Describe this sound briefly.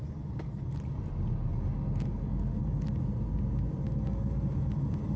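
Car engine and road noise heard from inside the cabin while driving.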